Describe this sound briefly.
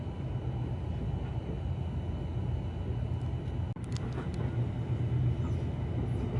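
Steady low rumble of a double-decker InterCity train running at speed, heard from inside the carriage.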